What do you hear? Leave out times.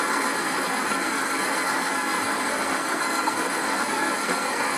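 Cordless drill driving a Malt Muncher grain mill, its rollers crushing malt grain fed from the hopper: a steady motor whine over the dense rattle of grain going through.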